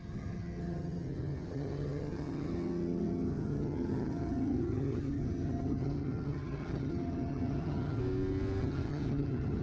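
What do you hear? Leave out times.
Yamaha YZF-R1 crossplane inline-four accelerating hard, heard onboard with wind rush. The engine's uneven-firing note climbs steadily.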